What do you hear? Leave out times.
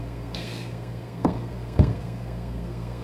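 Dark liquid poured and dripping into a tall glass of ice and fizzy liquid, with scattered small ticks and clinks.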